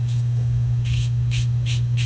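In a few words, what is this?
safety razor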